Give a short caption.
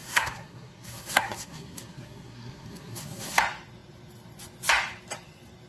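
Kitchen knife slicing raw potatoes on a plastic cutting board.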